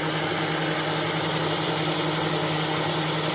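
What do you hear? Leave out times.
CNC router spindle running and milling slots in an aluminium composite panel.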